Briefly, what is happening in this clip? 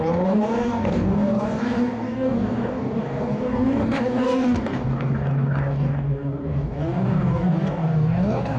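World Rally Car's turbocharged 1.6-litre four-cylinder engine at full effort, its pitch climbing and dropping over and over as it shifts through the gears.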